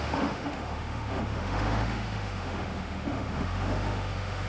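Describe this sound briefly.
Modified Nissan Patrol ute's engine revving up and down under load as it crawls over a rocky track, with gravel and rock noise from the tyres.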